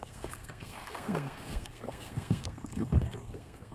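Water splashing and knocking against a kayak as a hooked bass is fought to the boat and swung aboard.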